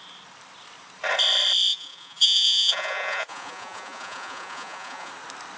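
Fire alarm sounding in loud, high-pitched beeps, two of them about half a second long and a second apart after a short pause. It then gives way abruptly to steady traffic noise.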